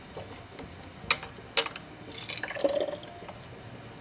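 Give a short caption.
Thick chili sauce scooped with a cup from a stockpot and poured through a metal canning funnel into a glass jar.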